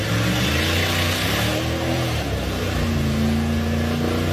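GMC full-size pickup's engine revving hard under load as the truck pushes through deep mud and water. The engine note dips about two seconds in, then climbs again and holds.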